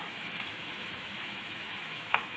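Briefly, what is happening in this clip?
Kitchen knife slicing green chillies on a wooden chopping board, a sharp tap each time the blade meets the board, about seven taps, several in quick pairs. Under them runs the steady sizzle of a pan of onions and tomatoes frying.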